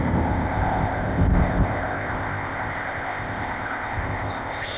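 Wind buffeting the microphone: a steady rushing noise with gusty low rumble, strongest in the first two seconds.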